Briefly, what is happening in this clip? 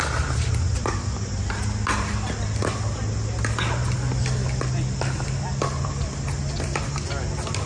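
Pickleball paddles striking the hollow plastic ball in a rally.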